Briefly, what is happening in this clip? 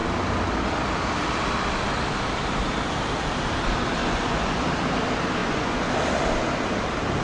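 Street traffic noise.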